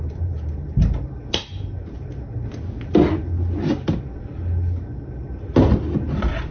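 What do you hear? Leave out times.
Handling noises: scattered light clicks and knocks of small objects and packaging being moved and set down, with a few sharper knocks.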